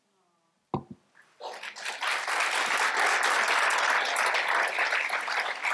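Audience applauding, starting about one and a half seconds in and building to steady clapping. A short sharp knock comes just before it.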